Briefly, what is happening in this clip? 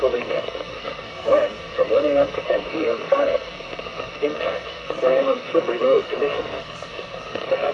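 NOAA Weather Radio broadcast voice reading a winter weather advisory, heard through a Reecom weather alert radio's small speaker.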